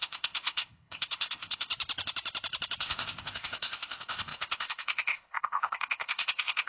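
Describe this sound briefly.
Oriental dollarbird (tengkek buto) giving a harsh, rapid chattering call, a fast string of repeated rough notes broken by three short pauses.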